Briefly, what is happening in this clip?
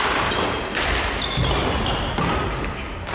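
Badminton rally.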